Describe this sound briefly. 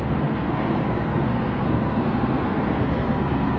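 Steady airport ramp noise of aircraft engines running, with a low hum underneath.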